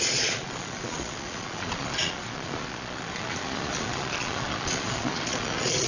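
A man slurping in a mouthful of spicy mixed noodles (bibim-guksu), a loud hissing slurp in the first half-second, then slurping egg soup from a wooden spoon in a second loud slurp near the end, over a steady low hum.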